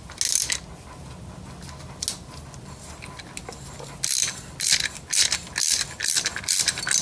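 Sharp metallic clicks as the nut is unscrewed by hand from the foot valve's plunger stem: a couple of single clicks, then a fast, irregular run of clicking from about halfway through.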